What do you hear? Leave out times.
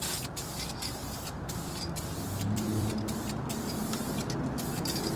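Aerosol spray can of clear polyurethane hissing in short bursts with brief breaks between them as a light coat goes on.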